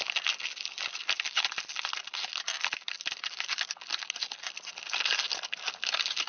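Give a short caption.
Clear plastic toy packaging crinkling and crackling as it is handled and pulled from a cardboard box, with cardboard scraping against it.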